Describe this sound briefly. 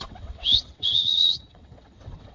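English tippler pigeons moving about a wooden loft, giving scattered light taps and scuffles on the slatted boards.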